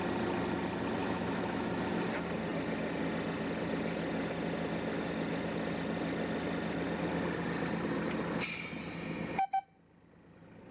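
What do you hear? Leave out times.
The miniature railway locomotive's engine running with a steady hum.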